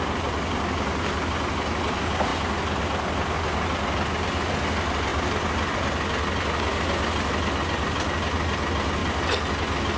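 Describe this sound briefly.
Flatbed truck engine running steadily with a low hum.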